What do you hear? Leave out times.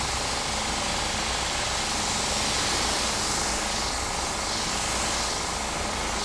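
A pressure washer running, its lance spraying water onto the front of a coach.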